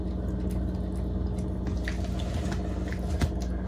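Small dog chewing and smacking on a piece of cooked bacon, heard as faint scattered wet clicks over a steady low hum.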